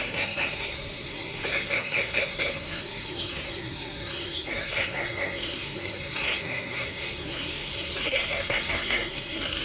TaoMi 綠屋民宿, Nantou County - Frogs
Frogs sound
Binaural recordings
Sony PCM D100+ Soundman OKM II